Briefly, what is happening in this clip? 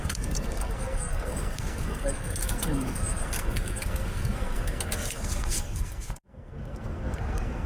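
Outdoor ambience picked up by a walking handheld camera.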